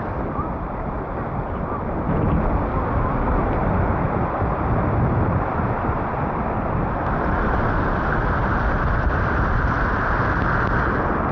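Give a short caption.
Wind on the microphone at a stream mouth by the sea, over the wash of water.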